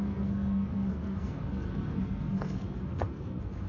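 A steady low mechanical hum with a held tone that eases off after about three seconds. A couple of light clicks come near the end as the framed embroidery is handled.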